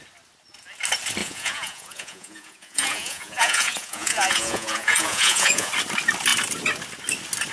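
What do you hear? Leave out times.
A single pony trotting with a four-wheeled marathon carriage.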